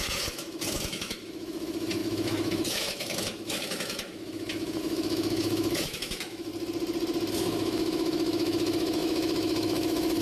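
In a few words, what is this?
impact wrench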